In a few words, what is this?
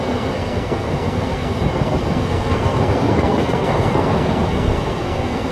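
freight train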